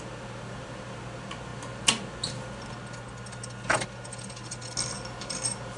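An Allen key loosening the mounting screws of a gang-tool post on a Sherline mini lathe: two sharp metallic clicks about one and a half and three and a half seconds in, then light metal clinking near the end, over a steady low hum.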